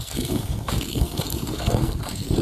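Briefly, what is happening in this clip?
Clothes being washed by hand in a plastic basin: water sloshing and splashing as the fabric is rubbed and squeezed, with wind rumbling on the microphone.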